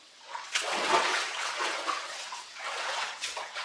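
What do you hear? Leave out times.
Bathtub water splashing and sloshing as a person moves and stands up in a full tub.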